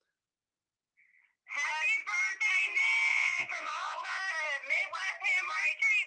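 A group of clinic staff calling out a happy-birthday greeting together over a phone's speaker, thin and tinny with no low end, the voices overlapping and shouted. A short faint tone comes just before they start.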